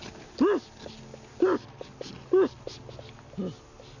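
A man's short whimpering cries, four of them about a second apart, each rising and falling in pitch, over a low steady hum.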